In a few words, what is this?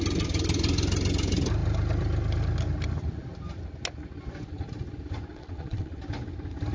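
engine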